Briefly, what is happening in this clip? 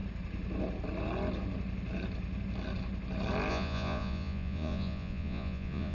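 An ATV engine idling steadily close by, with the engines of other ATVs revving now and then at a distance as they ride through deep water.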